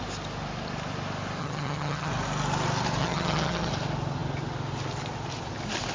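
A motorbike engine passing by on the road, its steady hum growing louder to a peak about halfway through and then fading away. A short tap sounds near the end.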